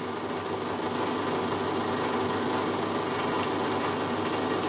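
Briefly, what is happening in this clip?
Bench drill press running steadily, its motor giving a constant hum while the bit is fed into a plastic project box.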